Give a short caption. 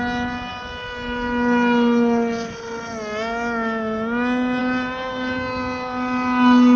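Electric motor of a small radio-controlled F-22 model plane in flight, giving a steady buzzing whine. Its pitch sags and climbs again several times as the plane circles and the throttle changes.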